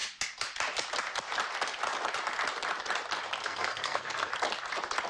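A small group of people clapping their hands in applause. It starts abruptly just after the start and thins out near the end.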